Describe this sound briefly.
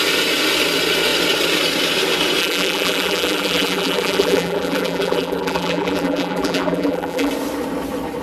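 Portable electric dry mill grinder running and grinding rice: a steady motor hum with a gritty grinding hiss.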